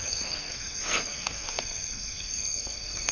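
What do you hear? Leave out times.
Night insect chorus, a steady high-pitched pulsing trill, with scattered footsteps and rustles in leaf litter.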